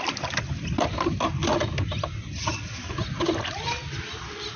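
Catfish flapping and wriggling in a little water in a metal bowl: a quick run of wet slaps and knocks against the bowl in the first two seconds, the loudest about a second in, then only a few more.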